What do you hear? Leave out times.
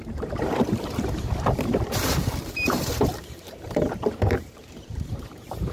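Wind buffeting the phone microphone, with rubbing and knocking handling noise while an angler fights a fish on a spinning rod and reel.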